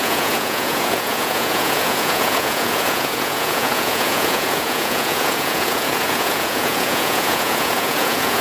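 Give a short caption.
Heavy rain pouring steadily on a makeshift forest hut shelter and the jungle around it, a dense unbroken rushing.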